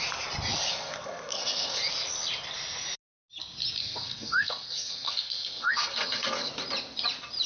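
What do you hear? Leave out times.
A bird chirping.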